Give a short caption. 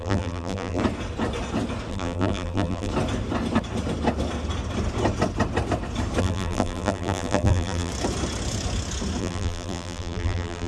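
Tennessee Tornado steel roller coaster train climbing its chain lift hill.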